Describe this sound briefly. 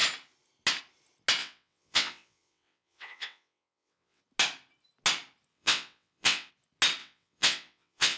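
Hand hammer striking the top die of a blacksmith's guillotine tool on the anvil.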